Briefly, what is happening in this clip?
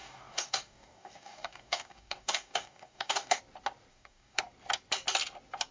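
Loose pieces rattling and clicking inside a GE two-way radio control head as it is tipped and turned over by hand.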